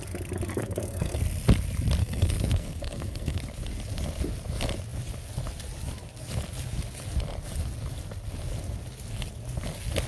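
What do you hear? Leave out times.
Mountain bike riding a dirt trail covered in dry leaves: tyres rolling over leaves and ground with a steady rumble of wind on the microphone, and scattered knocks and rattles from the bike over bumps.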